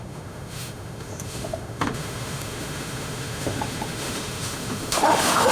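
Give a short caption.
Metal spatula scraping and stirring pieces of mutton in a pressure cooker pan as the meat and masala are fried down with curd.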